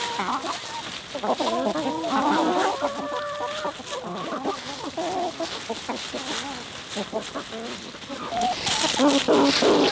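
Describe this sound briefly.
A flock of chickens clucking and calling.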